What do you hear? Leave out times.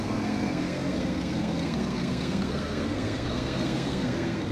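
Dirt bike engine running under load on the move, its note rising and falling again and again as the throttle is opened and closed.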